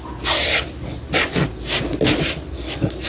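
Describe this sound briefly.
Hands kneading soft bread dough on a floured wooden board.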